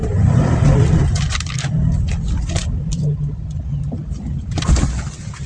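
Paper and a laminated plastic card being handled, with scattered clicks and rustles over a steady low hum.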